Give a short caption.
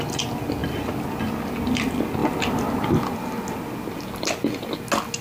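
A person eating crispy fried chicken.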